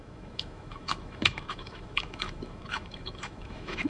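A person chewing crunchy food close to the microphone: a string of irregular crunches and clicks.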